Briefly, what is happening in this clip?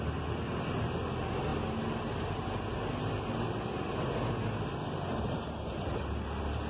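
A city bus driving, heard from inside: the engine running under a steady hiss of tyres on a wet road.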